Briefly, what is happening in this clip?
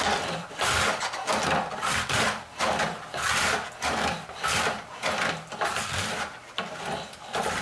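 Green cabbage being shredded on a wooden mandoline cabbage slicer with stainless-steel blades.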